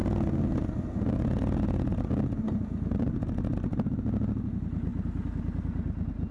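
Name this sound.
motorcycle engine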